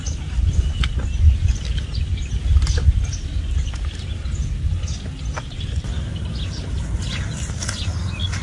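Wind rumbling on the microphone, with scattered short bird chirps and a few soft clicks.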